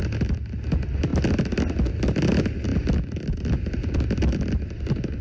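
Fireworks going off in a dense, continuous barrage of bangs and crackling over a heavy low rumble.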